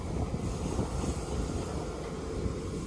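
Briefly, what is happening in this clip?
Caledonian Railway 812 Class 0-6-0 steam locomotive moving off slowly, with a steady low rumble from the engine and its wheels on the rails.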